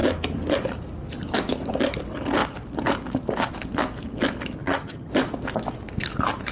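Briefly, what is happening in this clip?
Close-miked eating with no talking: wet chewing and popping of sea grapes, with many short crisp bites and crunches.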